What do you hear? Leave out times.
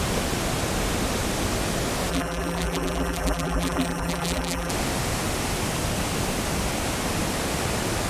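Tygart Valley River rushing steadily over rapids and low falls, a dense, even roar of white water.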